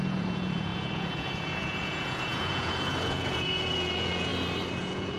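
A passing vehicle, its sound swelling to a peak about three and a half seconds in and then fading.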